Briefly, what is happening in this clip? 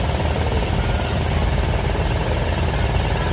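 Steady low engine rumble from a bridge girder launcher's machinery running.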